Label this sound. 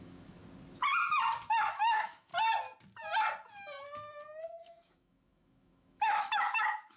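dog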